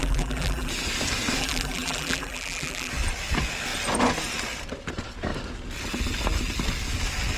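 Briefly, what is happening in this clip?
Mountain bike descending a dirt singletrack: knobby tyres rolling over packed dirt and leaves, with the bike rattling and knocking over bumps under a steady low rumble.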